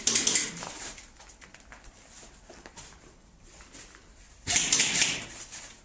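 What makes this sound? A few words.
airsoft gun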